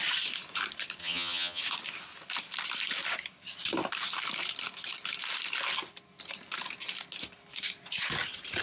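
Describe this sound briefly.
Cardboard box inserts and foam packing pieces being handled and pulled out of a shipping box: irregular rustling, scraping and crinkling, in short spells with brief pauses between them.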